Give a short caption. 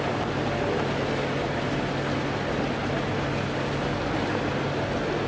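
Fountain jet splashing steadily into its pool, a continuous rush of falling water, with a steady low hum underneath.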